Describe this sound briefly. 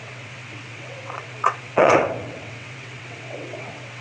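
Gunshots at a shooting range.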